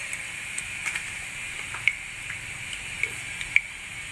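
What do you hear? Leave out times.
Gathia strands deep-frying in hot oil in a kadhai, a steady sizzle, with scattered sharp clinks and taps of a perforated metal slotted spoon (jhara) turning and lifting them against the pan.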